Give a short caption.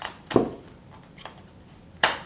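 Hands opening a small product box and its packaging: scattered clicks and short rustles, with two sharp snaps.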